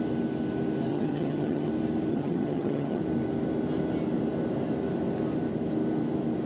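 Airliner cabin noise in flight: a steady, loud drone of engine and airflow noise with a few constant low hums, heard from inside the cabin.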